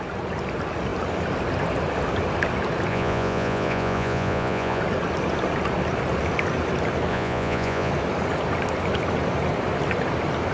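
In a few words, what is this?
water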